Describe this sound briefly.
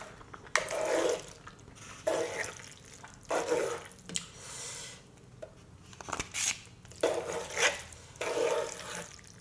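Close-up eating sounds of black bean noodles with mussels and seafood: irregular wet slurps and smacks, with chopsticks clicking against the pot and bowl.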